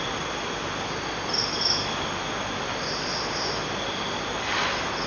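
An insect chirping in short high trills, about three in a few seconds, over a steady background hiss.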